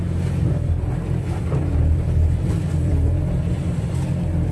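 Kato crawler excavator's diesel engine running steadily under working load, a low, even drone, with a short knock near the end.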